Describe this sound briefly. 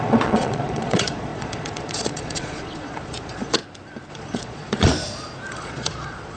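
Knobby motorcycle tyre being levered onto a spoked rear rim by hand: scattered clicks and knocks of steel tyre levers against the rim and tyre.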